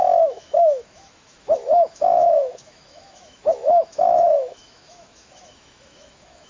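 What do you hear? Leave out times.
Spotted dove cooing.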